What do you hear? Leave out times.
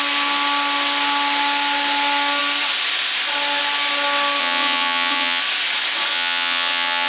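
Rotary grinding tool spinning a pointed carbide bit, grinding a V-groove across a crack in a plastic headlight tab. It gives a steady whine that breaks off briefly a few times and starts again.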